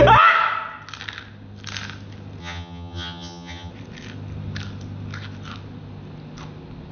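A person chewing a whole edible beetle in the mouth: a string of short, crisp crunches at an uneven pace.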